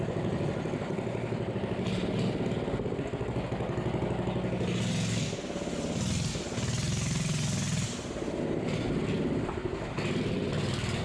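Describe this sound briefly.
Minibike's small gas engine running hard.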